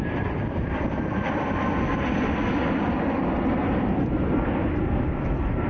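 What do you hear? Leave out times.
Airbus A319 jetliner climbing out after takeoff: a steady rumble from its twin jet engines, with a thin whine that slowly falls in pitch as the plane passes and moves away.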